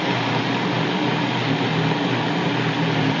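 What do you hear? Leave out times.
Electric blender running, pureeing cooked fish with carrot and potato. It starts abruptly.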